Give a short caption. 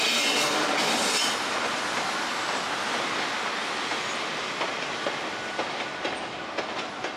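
A JR Freight Class EF210 electric locomotive running light on its own, its wheels clicking over rail joints.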